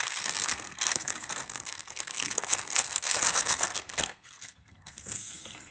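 Clear plastic polybag crinkling as it is opened and the small plastic building pieces are tipped out, with many light clicks and rattles. It goes quieter about four seconds in.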